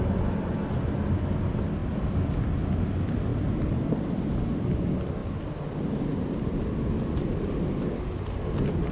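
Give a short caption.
Wind noise on the microphone and road rumble from a moving bicycle, a steady noise with a few sharp clicks.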